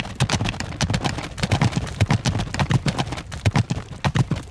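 Galloping horse hoofbeats: a fast, steady clatter of hooves.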